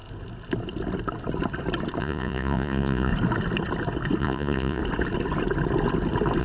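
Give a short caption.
Scuba diver breathing through a regulator.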